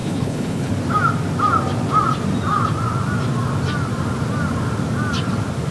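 Crow cawing in a series of calls about twice a second, fading out after about five seconds, over a low steady background rumble.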